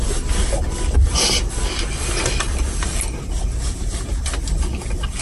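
Close-up eating sounds of someone chewing fried chicken: faint mouth noises and small clicks, a soft thump about a second in, then a brief crunch just after, over a low steady rumble inside a car.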